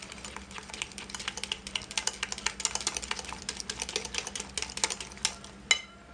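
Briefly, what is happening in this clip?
Small wire whisk beating a runny egg, sugar and oil mixture in a glass bowl, a fast run of clicks as the wires strike the glass.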